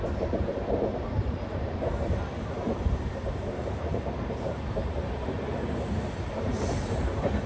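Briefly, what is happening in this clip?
Passenger express train running along the line: a steady rumble of the coaches with wheels clacking over rail joints.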